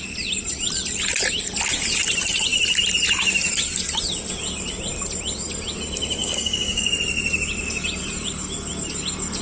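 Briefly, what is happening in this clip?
Steady high-pitched insect chirring, like crickets.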